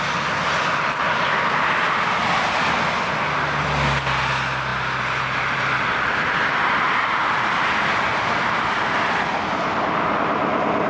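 Steady rush of road traffic passing close by on a highway, with a vehicle's engine hum joining for a couple of seconds about three and a half seconds in.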